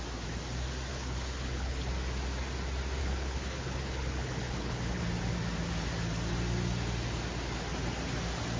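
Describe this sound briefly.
Torrential rain hissing steadily on a flooded road.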